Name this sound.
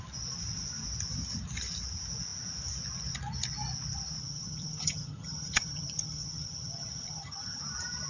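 cricket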